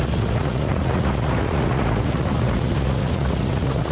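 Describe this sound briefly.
Cessna A185F's six-cylinder Continental engine and propeller running steadily in flight, a constant low drone under heavy wind rush on the wing-mounted camera's microphone.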